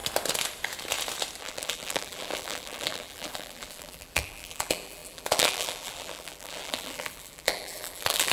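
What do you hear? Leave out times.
Gym chalk being crushed by hand: dense crunching and crackling as the chalk blocks break into chunks and powder.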